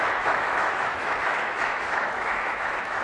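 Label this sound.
applause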